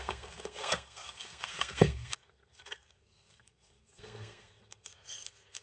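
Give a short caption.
A power saw running and cutting through wood in two long passes, its blade whistling.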